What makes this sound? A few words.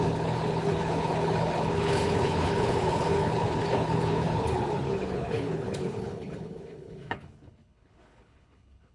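drill press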